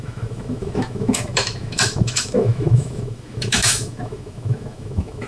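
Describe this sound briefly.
Metal clicks, knocks and short scrapes from a GPU drawer being pushed into a rack server chassis and fastened in place.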